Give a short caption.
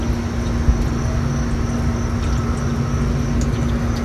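Steady background noise: a constant low hum over a rumble, a faint high steady tone and scattered light ticks.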